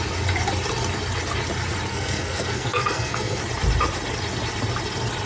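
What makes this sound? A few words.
water faucet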